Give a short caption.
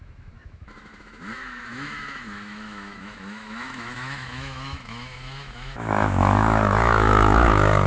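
Dirt bike engines.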